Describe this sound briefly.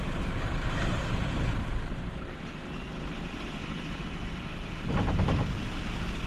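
Truck-mounted boat loader running as it lowers a boat from the truck's roof rack down to the ramp: a steady motor whine over a low rumble.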